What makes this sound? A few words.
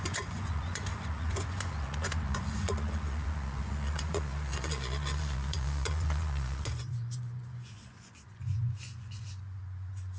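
camp table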